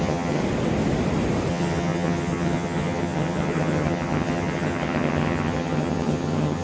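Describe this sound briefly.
Ocean surf washing onto the beach.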